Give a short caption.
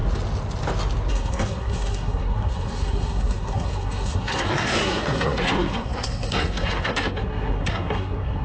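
Steel load-securement chains being pulled over a steel beam and along a flatbed trailer.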